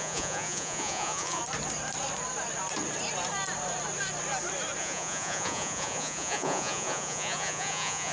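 Indistinct chatter of many voices from spectators and sideline players at a football game, with a few sharp clicks or claps in the first half and a steady high-pitched tone underneath.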